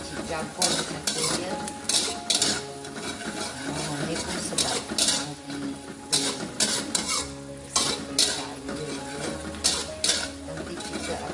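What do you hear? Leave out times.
A metal slotted spatula scraping and stirring chopped garlic and shallots around a wok, with the steady sizzle of them frying in oil. The scrapes come in quick, irregular strokes throughout.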